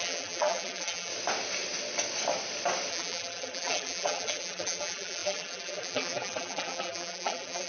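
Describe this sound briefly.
A spatula scraping and clinking against a steel pan at an irregular pace as scrambled egg is stirred, over a steady sizzle of frying.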